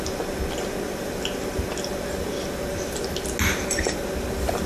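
Soft wet chewing of a mouthful of spaghetti, with a sharp clink of a metal fork against the plate about three seconds in and a few lighter taps after it. A steady low hum runs underneath.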